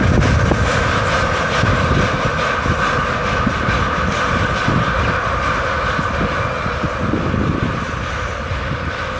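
Freight train of rail tank cars rolling away, wheels knocking over the rail joints above a steady rumble and a higher steady hum, fading as the train recedes.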